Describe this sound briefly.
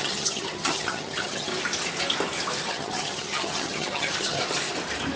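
Water running from a kitchen tap into a sink, a steady rush with light clinks now and then.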